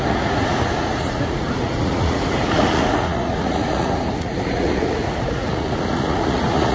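Small waves lapping and washing up onto a sandy beach in a steady wash of surf, swelling a little about two and a half seconds in and again near the end.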